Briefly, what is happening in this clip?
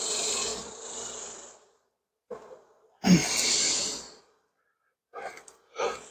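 A man's heavy breathing close to the microphone: three long exhales.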